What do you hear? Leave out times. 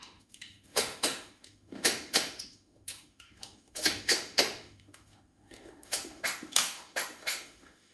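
Close-up eating sounds of snail curry eaten by hand.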